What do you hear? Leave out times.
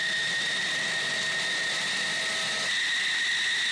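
F-16 Fighting Falcon's jet engine running at low taxi power: a steady, loud, high-pitched whine over a broad rumble, as the fighter taxis past.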